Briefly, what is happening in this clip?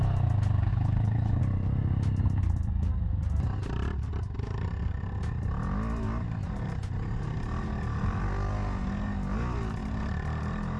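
Dirt bike engine heard from the bike itself while trail riding, its pitch rising and falling repeatedly with the throttle, amid frequent sharp ticks and rattles from the bike over rough ground.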